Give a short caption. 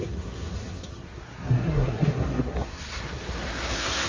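Storm waves crashing against a seafront wall and washing over the promenade.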